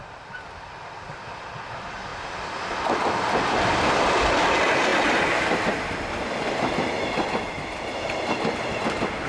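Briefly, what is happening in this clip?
Passenger train of 12 series coaches hauled by electric locomotives approaching and passing close by, its wheels clacking over the rail joints.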